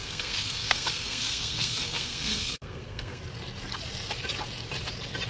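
Chicken curry sizzling in a wok while a metal spatula stirs it, with scattered short clicks over the steady hiss. The sound drops out for an instant about three seconds in, and the sizzle is softer afterwards.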